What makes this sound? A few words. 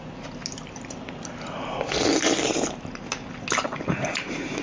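eating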